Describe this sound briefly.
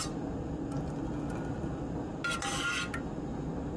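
Metal spoon scraping and clinking against a stainless steel saucepan in a handful of short strokes, stirring butter into a red wine reduction, over a steady low hum.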